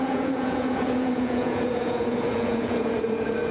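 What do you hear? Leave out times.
JR 201 series electric commuter train running into the station and slowing, its traction motors whining in several tones that fall steadily in pitch as it loses speed, over the rumble of wheels on rail.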